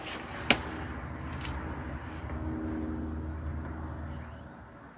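Two sharp taps near the start, then a low engine hum that swells and fades over a few seconds, like a motor vehicle passing by.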